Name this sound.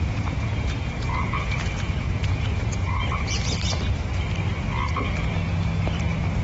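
frog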